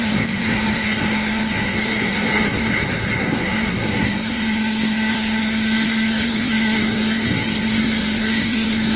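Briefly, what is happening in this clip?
Thunder Tiger TT50 two-stroke glow engine of a Raptor 50 model helicopter running as the rotor spools up.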